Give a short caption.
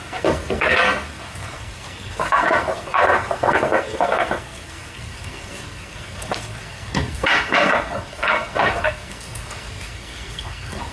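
Hammer striking wood.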